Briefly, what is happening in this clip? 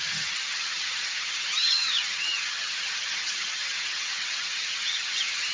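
Steady summer rain falling on river water and riverside forest, an even hiss.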